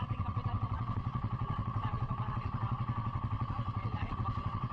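A small fishing boat's engine running steadily under way: a fast, even chugging with a steady whine above it.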